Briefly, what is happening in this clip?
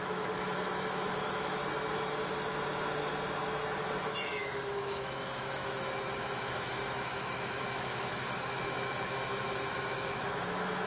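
DeWalt DW735 thickness planer with a Byrd Shelix spiral cutterhead running steadily while a board is fed through it to take a 1/16-inch pass.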